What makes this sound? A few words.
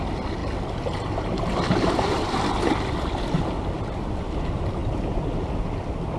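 ocean waves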